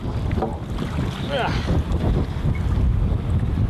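Wind buffeting the microphone, a steady low rumble, with a couple of short clicks near the start and a brief voice about one and a half seconds in.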